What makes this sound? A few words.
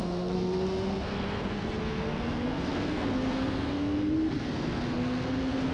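car engine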